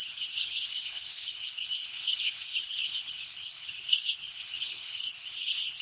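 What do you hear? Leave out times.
Steady high-pitched drone of an insect chorus, unchanging throughout, with faint scattered rustles beneath.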